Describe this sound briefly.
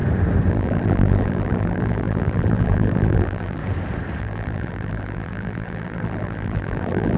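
Helicopter in flight: steady engine and rotor noise.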